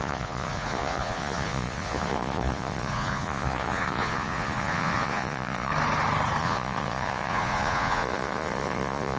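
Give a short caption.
Turbine helicopter lifting off and climbing away.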